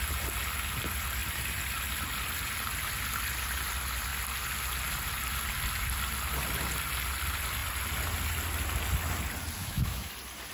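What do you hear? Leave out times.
Water gushing from an open garden hose and splashing onto wet, muddy ground: a steady splashing hiss.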